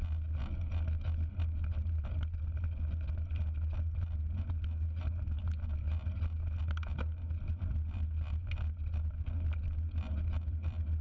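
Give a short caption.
Wind rumbling on a GoPro mounted on a mountain bike's handlebars while riding, a steady low roar. Many small rattles and knocks come through as the bike rolls over the bumpy dirt track.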